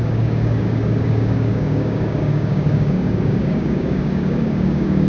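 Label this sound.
engine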